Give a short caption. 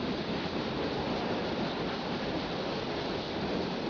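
Container freight train wagons passing close by at speed: a loud, steady rush of wheels on rail and moving air.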